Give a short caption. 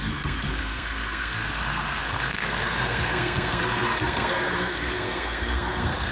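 HO-scale Athearn Blue Box GP38 model locomotive running along the track, its motor and drivetrain whirring steadily, growing louder and fainter as it passes close and moves away, with now and then a faint click. A little gear noise comes from its new gears, which have not yet worn in.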